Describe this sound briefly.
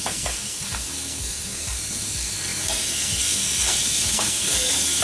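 Thin slices of sirloin steak sizzling in a hot ridged grill pan greased with bacon and beef fat.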